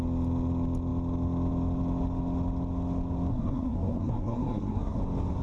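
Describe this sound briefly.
The Exocet's Mazda Miata 1.6-litre four-cylinder engine runs under way on track, holding fairly steady revs that slowly sag.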